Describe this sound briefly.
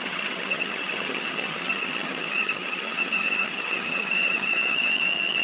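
Metal kettle on a campfire starting to whistle as it comes to the boil.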